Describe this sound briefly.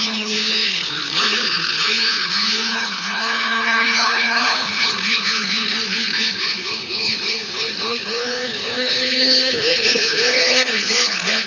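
40 cc two-stroke petrol engine of a radio-controlled speedboat running at high revs, a high buzzing whine whose pitch dips sharply and climbs back again many times.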